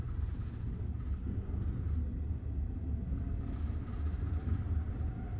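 JR 103 series electric commuter train running between stations: a steady low rumble of wheels and running gear on the track.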